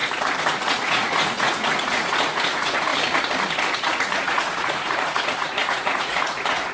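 Audience applauding steadily, many hands clapping together, until it cuts off suddenly near the end.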